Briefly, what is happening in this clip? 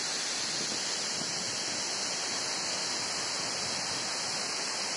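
Shaki waterfall pouring over its rock face: a steady, unbroken rush of falling water.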